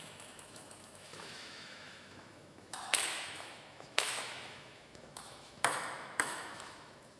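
Table tennis ball bouncing: a few sharp, hollow ticks at uneven spacing, the loudest four between about two and a half and six and a half seconds in, each followed by a short ring of the hall.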